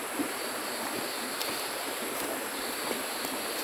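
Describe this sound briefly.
Steady hiss of a small river flowing.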